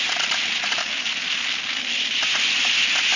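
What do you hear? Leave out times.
Specialized Epic Pro mountain bike descending fast on a dirt singletrack: a steady rush of wind and tyre noise on the dirt, with constant rattling and clicking over the bumps.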